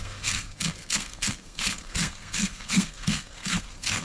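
Footsteps of someone walking through the woods, each step a short crunch in a steady rhythm of about two to three steps a second.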